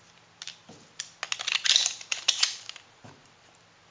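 Small clicks and rattles of plastic and metal parts as a KJ Glock 23 airsoft pistol's slide and an inner barrel and hop-up chamber set are handled and fitted together. The clicks are densest and loudest around the middle.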